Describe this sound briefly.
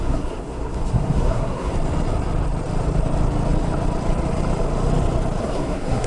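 Onboard sound of a motorcycle being ridden at a steady pace: the engine runs evenly under a heavy, constant low rumble of wind and road noise on the bike-mounted microphone.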